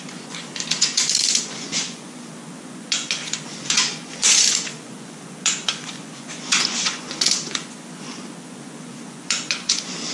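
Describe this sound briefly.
A 3/8-inch click-type torque wrench ratcheting on the small upper cylinder-head bolts of a 5.3 LS V8, in short bursts of rapid clicks with pauses between, as each bolt is run down to 22 foot-pounds.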